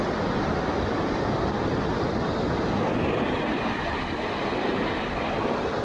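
A fast, foaming mountain stream rushing across a rough road: a steady, unbroken noise of churning water.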